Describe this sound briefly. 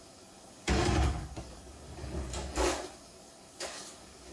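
Kitchen cupboard doors and drawers being opened and knocked shut while someone searches for tongs.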